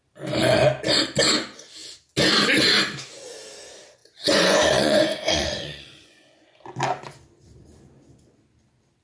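A man coughing and clearing his throat: three long bouts of coughing, then a short one near the end.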